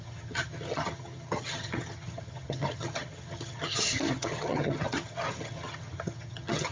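Scalpel blades scraping and slitting through tape and cardboard as packages are cut open, with scattered taps, scratches and rustles of cardboard and paper; a sharper knock comes about three and a half seconds in. A steady low hum runs underneath.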